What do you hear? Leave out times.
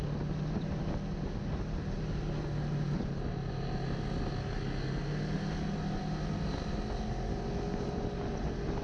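Polaris RZR XP 1000 side-by-side's parallel-twin engine running while driving, its pitch stepping up and down with the throttle.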